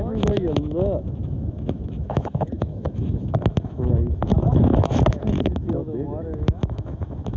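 People talking, with frequent sharp clicks and knocks and a steady low rumble underneath.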